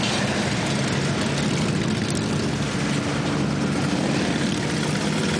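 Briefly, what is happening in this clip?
Motorcycle engines running in slow group traffic: a steady low engine hum from the camera bike and the bikes around it, rising and falling in pitch a couple of times as the pace changes.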